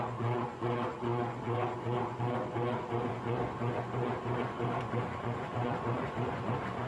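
Sanyo 56-inch industrial metal ceiling fan running on high, a steady motor hum with a rhythmic pulsing about twice a second that settles into a steadier hum over the last few seconds. The fan is old and rusty, and it stays noisy even with freshly oiled bearings.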